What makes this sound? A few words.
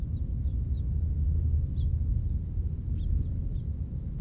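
songbird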